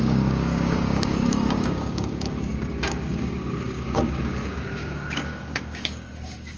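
An engine running with a steady, pulsing low rumble that slowly fades, while metal clicks and clinks come from a tractor's fuel-tank filler cap being screwed shut.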